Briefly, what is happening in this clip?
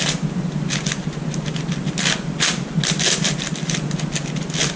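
Layers of a 4x6x8 shapeshifting cuboid twisty puzzle, built from an MFJS Meilong 8x8 with 3D-printed plastic extensions, being turned by hand in half-turns while it is scrambled. The sound is a run of plastic clicks and clacks in irregular clusters of quick turns. The pieces have been smoothed so the turns do not scratch.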